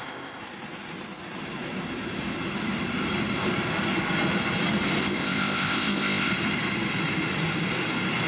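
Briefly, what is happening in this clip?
Freight train hauled by two class 143 electric locomotives passing through the station, with a steady rumble of wheels on rail.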